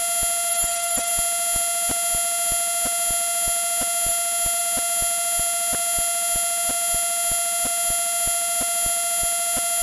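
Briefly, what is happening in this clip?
The Audacity 1.3 Beta executable file played back as raw audio: a harsh, steady buzz of fixed high tones with many overtones, pulsing rapidly and evenly.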